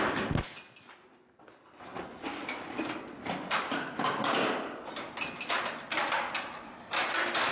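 Irregular scraping and rustling knocks, with one sharp knock about half a second in, then a short lull before the scraping and knocking go on.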